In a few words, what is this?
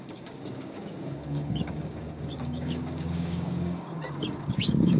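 bullfinch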